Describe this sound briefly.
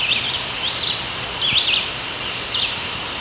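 Woodland ambience of small animals chirping.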